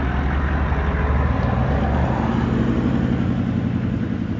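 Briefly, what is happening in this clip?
Toyota LandCruiser 4WDs driving through soft beach sand, their engines running under load with the pitch rising and falling as they rev, over a steady rush of tyre and wind noise.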